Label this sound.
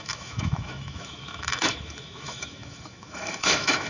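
printer ink tank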